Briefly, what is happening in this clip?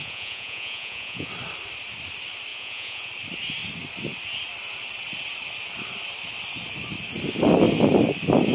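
A chorus of Kuroiwa's cicadas (Meimuna kuroiwae) keeps up a steady, high, loud buzzing.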